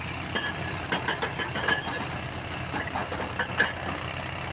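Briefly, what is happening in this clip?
Heavy diesel engine running steadily at idle, with a few scattered knocks.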